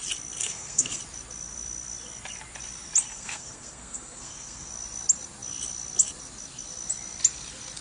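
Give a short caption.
High-pitched insect trilling, cricket-like, in long runs with short breaks. Over it come sharp clicks and taps, several of them louder than the trilling, as hardened hypertufa pieces and their mold are handled and pulled apart.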